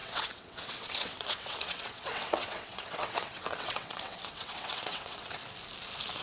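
Clear plastic bag crinkling and rustling in irregular small crackles as it is handled and pulled over a CGC graded comic slab.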